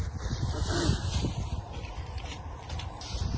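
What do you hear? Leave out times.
Wind rumbling on the microphone outdoors, with irregular footsteps and rustling in dry grass.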